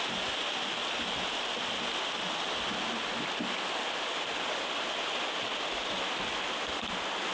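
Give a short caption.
Steady rushing of fast-moving river water at the foot of a rapid, with a few brief faint clicks.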